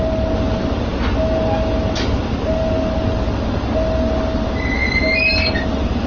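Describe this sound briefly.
Passenger train running behind a CFR 060-DA (LDE2100) diesel-electric locomotive with its Sulzer 12LDA28 engine, heard from the coupling end of the first coach: a steady low rumble of engine and wheels.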